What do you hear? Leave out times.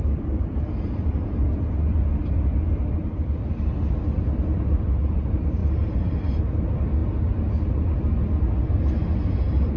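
Steady low rumble of road and engine noise inside a moving car's cabin on a highway.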